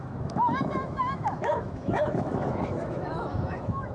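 A dog barking repeatedly in short, high-pitched barks and yips.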